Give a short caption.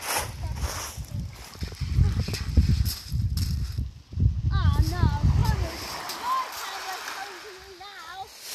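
A child in wellington boots stamping on a shingle beach and splashing in shallow sea water.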